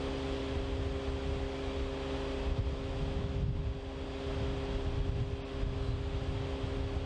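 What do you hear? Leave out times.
Two G-class diesel-electric freight locomotives rumbling as they approach at low speed: a steady engine drone with several held tones over a low rumble.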